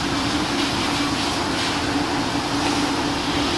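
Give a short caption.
Steady low engine drone under a broad, even rushing noise.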